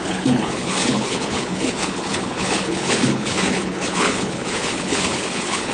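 Crinkly rustling of a plastic bag worn over a hand and scraping of wet bedding scooped out of a glass hamster tank, in short irregular strokes over a steady low hum.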